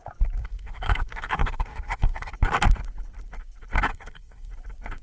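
Underwater handling noise: irregular clicks, taps and scraping with a few short rushes of water noise over a steady low rumble, as a speargun and camera move through submerged snags.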